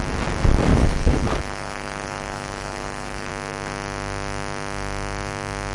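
Steady electrical hum from the recording, many evenly spaced tones at once, with about a second of crackling noise near the start.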